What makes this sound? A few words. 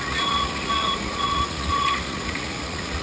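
beeper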